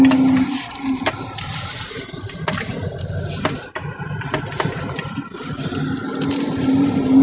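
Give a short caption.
Car being driven slowly, heard from inside the cabin.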